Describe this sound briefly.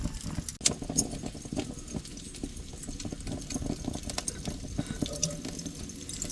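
Lump charcoal burning in a jerk pan, crackling and popping in scattered sharp snaps over a low, uneven rumble.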